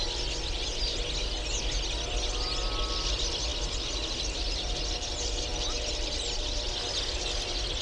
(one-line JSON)
{"title": "in the countryside, Lithuania", "date": "2014-11-19 15:50:00", "description": "just short stop documenting autumnal countryside", "latitude": "55.53", "longitude": "25.56", "altitude": "95", "timezone": "Europe/Vilnius"}